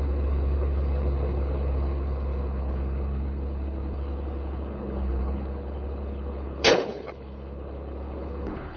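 A steady low machine hum, then a single sharp .17 HMR rifle shot a little past six and a half seconds in.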